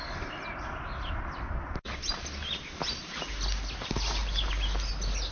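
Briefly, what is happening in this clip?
Small birds chirping and calling over a steady outdoor hiss.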